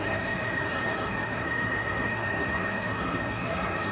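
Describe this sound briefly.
Helicopter's turbine engine and rotors heard from inside the cabin in level flight: a steady, loud drone with several constant whining tones over it.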